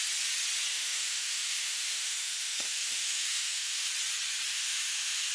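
A loud, steady hiss that stops abruptly near the end.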